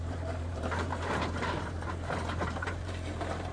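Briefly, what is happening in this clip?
Mini crawler excavator's diesel engine running steadily as the machine walks down steel loading ramps off a truck bed, with repeated clanks and knocks as its tracks and bucket meet the ramps and the ground.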